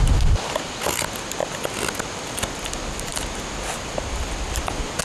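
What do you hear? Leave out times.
Knife blade carving a green stick: scattered small sharp clicks and scrapes as the edge bites and chips of bark and wood break away.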